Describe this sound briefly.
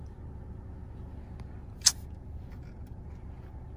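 Honda CR-V engine idling.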